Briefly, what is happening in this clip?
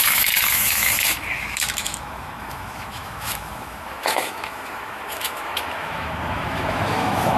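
Aerosol can of spray paint hissing in repeated bursts as the nozzle is pressed and released, with short pauses between sprays.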